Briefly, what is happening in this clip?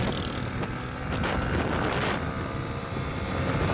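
Yamaha 150cc motorcycle engine running while riding, mixed with wind rushing over the microphone. The wind is strong, by the rider's account strong enough to push the bike about.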